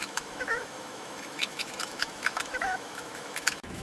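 Scissors snipping through a paper printout, a run of short, irregular snips, with a couple of faint squeaks in between.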